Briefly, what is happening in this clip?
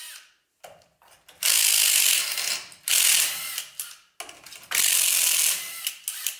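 Cordless impact wrench hammering the lug nuts off a Chevy C10's front wheel. It runs in about six bursts.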